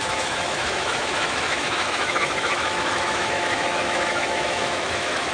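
O gauge model trains running fast on three-rail track: a steady rattle and clatter of wheels on the rails, with a faint steady whine.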